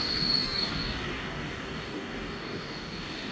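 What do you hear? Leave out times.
PKP Intercity passenger train rolling past behind its locomotive.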